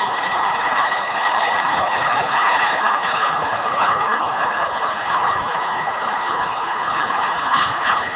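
Jet airliner engines running: a steady rush of noise with a thin, high, steady whine over it.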